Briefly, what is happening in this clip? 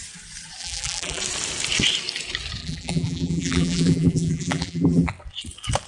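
Marinated fish pieces sizzling in hot oil in a frying pan. The sizzle starts suddenly as the first piece goes in.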